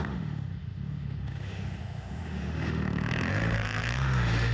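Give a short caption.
Two motocross dirt bikes riding past, their engines revving up and down so the pitch rises and falls again and again. The sound swells loudest several times as the bikes come nearer.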